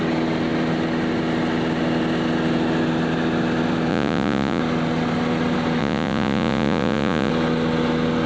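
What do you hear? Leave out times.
Cessna Skyhawk II's four-cylinder Lycoming engine and propeller droning steadily in cruise, heard from inside the cabin.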